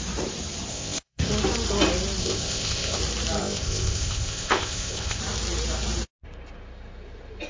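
Pork belly sizzling on a hot stone grill plate: a steady frying hiss with a couple of light knocks. It cuts off abruptly about five and a half seconds in, leaving a much quieter steady background.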